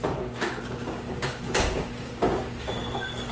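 A few sharp knocks and clatters of kitchen cupboards and cookware being handled while the steamer tray is looked for, the loudest about one and a half seconds in, over a low steady hum.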